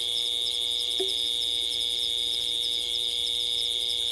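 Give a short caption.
Night insect chorus: crickets trilling continuously, a steady high-pitched drone with a rapid pulsing chirp layered above it, over a faint steady low hum.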